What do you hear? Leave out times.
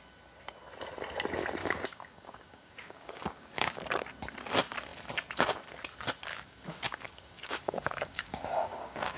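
A person chewing crunchy food close to the microphone: many sharp crunches in quick succession.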